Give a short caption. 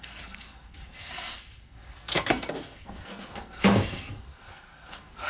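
Irregular knocks and clunks of yard equipment being handled and set down on a wooden shed floor.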